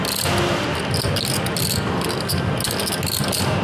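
Poker chips clicking together as players handle and riffle their stacks: a run of faint, irregular small clicks.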